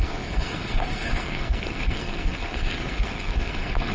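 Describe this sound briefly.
Mountain bike rolling over a gravel dirt road, picked up through a camera mounted on the handlebar: a fairly quiet, uneven run of low bumps and knocks from the tyres and frame, with a few sharp clicks along the way.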